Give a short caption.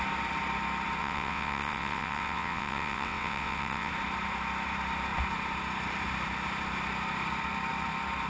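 Go-kart engine running at speed, heard from on board the kart.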